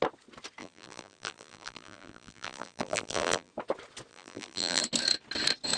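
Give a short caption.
Ball-peen hammer striking thin 260-grade brass sheet over a wooden hammer form.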